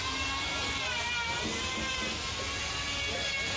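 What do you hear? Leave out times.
A power tool's motor whining steadily at high pitch.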